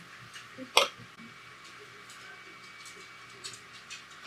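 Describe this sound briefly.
Stainless-steel mixing bowl, utensil and mesh strainer of boiled potatoes knocking against each other and the stainless-steel countertop.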